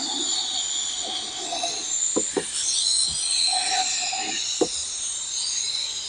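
Running water streaming and splashing over a spray-painted RC boat hull, rinsing off the dish-soap masking: a steady hiss with a few brief knocks near the middle.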